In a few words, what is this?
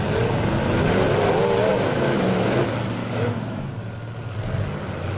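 car engine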